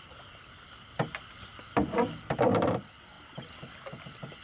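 A steady, rapidly pulsing chorus of frogs calling at night, with a few louder splashing strokes of a wooden paddle dipping into the water about a second in and again between two and three seconds in.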